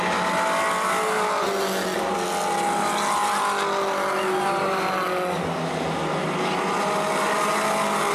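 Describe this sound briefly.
Several four-cylinder pro-stock race car engines running around the oval, their pitch rising and falling over and over as the cars pass and go through the turns.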